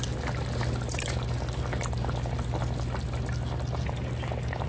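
Canned tomato sauce pouring from a can into a soup pot of pork neck bones, faint wet pouring and small ticks, over a steady low hum.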